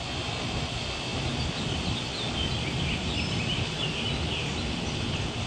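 Songbirds chirping a quick run of short, high, twittering notes through the middle, over a steady low background rumble.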